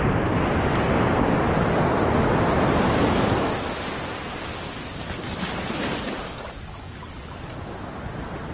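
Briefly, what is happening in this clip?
Shallow ocean surf washing in around bare legs and draining back over sand, close to the water. It comes as a loud rushing in three long surges with quieter lulls between.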